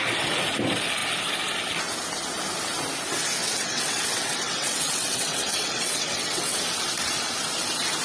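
Chopped tomatoes and onions sizzling in a saucepan as a wooden spatula stirs them. The spatula knocks twice against the pan, about half a second and half a second in.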